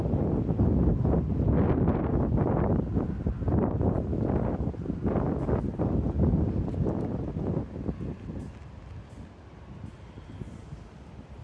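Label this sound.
wind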